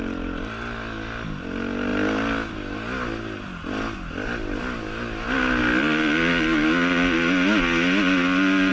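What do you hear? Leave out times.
Suzuki dirt bike engine running at low throttle.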